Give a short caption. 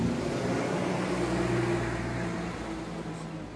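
A motor vehicle's engine drones close by.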